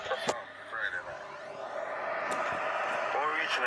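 Low talking inside a car cabin, with a rushing noise of traffic that builds over the last two seconds. Two sharp clicks, about half a second and two and a half seconds in.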